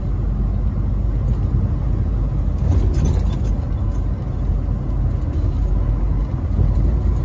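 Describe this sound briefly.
Steady low rumble of a truck's engine and tyres, heard from inside the cab at highway speed.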